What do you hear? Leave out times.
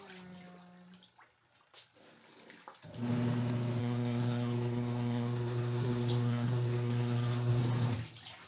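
Sharp twin-tub washing machine's wash motor running with a steady hum while the clothes slosh in the water.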